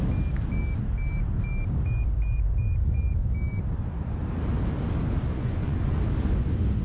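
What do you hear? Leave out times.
Paragliding variometer beeping in a run of short tones that shift slightly in pitch, signalling that the glider is climbing in lift, over heavy wind noise on the microphone.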